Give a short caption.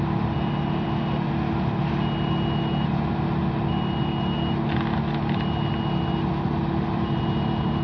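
Diesel engines of a Liebherr wheeled excavator and a tipper truck running steadily.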